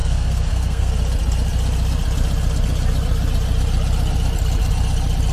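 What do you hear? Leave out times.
Volkswagen T2 bus's air-cooled flat-four engine idling steadily, its sound mostly low-pitched.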